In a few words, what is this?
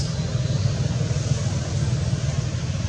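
ambient rumble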